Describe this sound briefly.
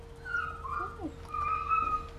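A dog whining.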